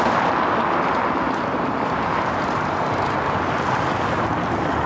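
Cars driving past on a cobblestone street: a steady rush of tyre and engine noise.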